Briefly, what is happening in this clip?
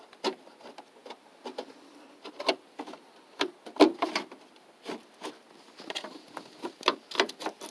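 Irregular small clicks and knocks of a hard plastic cover being handled and pressed into place on a minivan's radiator support, a few taps at a time with short pauses between.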